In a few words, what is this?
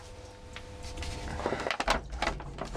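wiper motor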